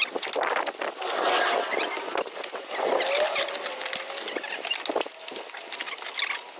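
Manual pipe bender working a steel pipe: irregular metal clicks and clunks with scraping and creaking as the pipe is put through a series of small bends. The two sharpest knocks come about one second and nearly two and a half seconds in.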